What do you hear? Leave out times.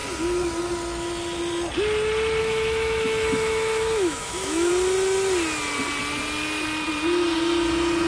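Huina 1594 RC excavator's electric motors whining as it digs and swings its boom.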